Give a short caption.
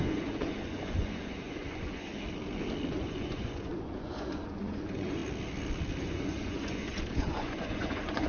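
Mountain bike rolling over a dirt trail: steady tyre rumble with constant rattling and knocking of the bike over bumps.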